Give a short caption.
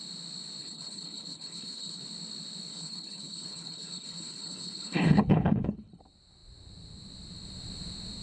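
Steady high-pitched trilling of crickets or other insects, over a low steady hum.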